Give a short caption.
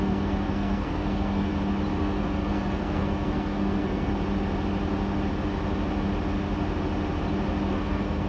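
1250 kVA diesel generator set running steadily under a load test: a loud, even engine drone with a steady hum.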